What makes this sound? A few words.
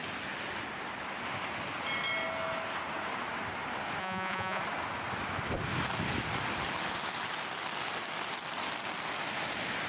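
rain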